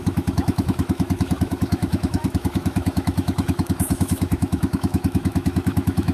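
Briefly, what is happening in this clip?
Small outrigger pumpboat's engine running steadily, a fast even chugging that holds the same speed throughout.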